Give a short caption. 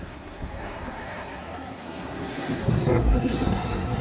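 Electric motor and propeller of a small foamboard RC plane buzzing in flight, its pitch rising and falling as it passes.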